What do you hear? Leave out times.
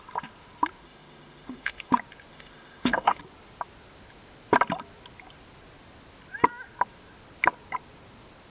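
Sea water sloshing and splashing around a camera at the waterline, in short uneven splashes and gurgles.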